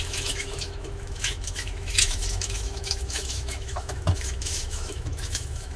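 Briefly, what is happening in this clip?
Fingers rubbing the scales off a large grass carp in a sink, the scales already loosened with boiling water: an irregular run of light scratching and crackling clicks.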